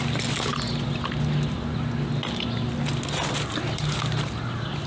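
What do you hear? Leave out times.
German Shepherd moving about on dry leaves, twigs and bark mulch: scattered light crunches and rustles from its paws and muzzle over a faint steady low hum.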